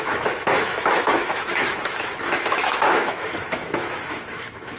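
Clear plastic clamshell tray of board-game miniatures being handled and opened: irregular crinkles and clicks of the plastic as tape is pulled off its side and the lid is lifted, quieter near the end.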